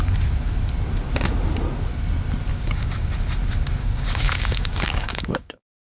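Clear plastic wrapping on firecracker packs crinkling as it is handled, in scattered crackles that grow busier near the end before the sound cuts off suddenly.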